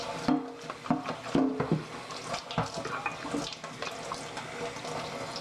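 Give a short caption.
Kitchen tap running into a stainless steel sink while a soaked cloth doll body is rinsed and squeezed under the stream.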